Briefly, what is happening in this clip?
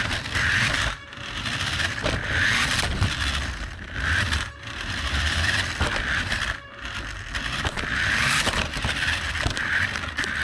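Toy RC car's electric motor and drivetrain running loud and close, with its tyres on a hard floor.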